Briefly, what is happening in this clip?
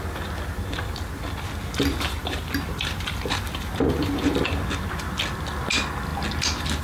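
Eating sounds: chewing of takeout food, with scattered sharp clicks and taps.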